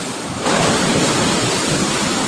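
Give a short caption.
Surf breaking and washing over rocks below a sea cliff, with wind buffeting the microphone.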